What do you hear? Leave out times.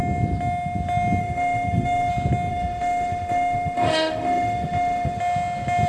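A level-crossing warning signal sounds a steady tone while a small narrow-gauge sugar-cane railway diesel locomotive approaches, giving four short horn blasts.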